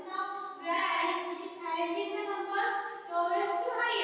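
A woman's voice speaking continuously, explaining a lesson.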